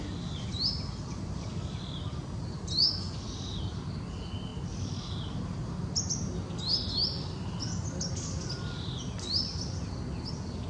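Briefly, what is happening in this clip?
Small birds chirping.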